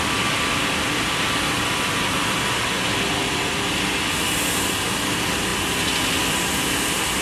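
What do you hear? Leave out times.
Woodmaster WM-1500A2 two-spindle CNC wood lathe running, its spindles turning wooden blanks against the cutters: a steady machine hum with a cutting hiss.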